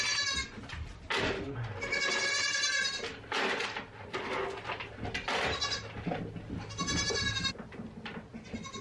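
Goats bleating: four long, wavering calls, with a few short sharp sounds between them.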